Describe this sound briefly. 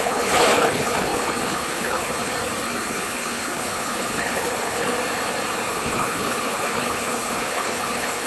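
Hair dryer running steadily: a constant blowing hiss with a faint motor whine.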